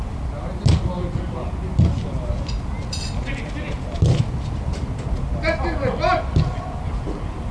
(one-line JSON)
{"title": "Lokomotiva Holešovice Football field. Praha, Česká republika - Training with coach", "date": "2013-07-18 13:07:00", "description": "Training of local football match.", "latitude": "50.11", "longitude": "14.45", "altitude": "192", "timezone": "Europe/Prague"}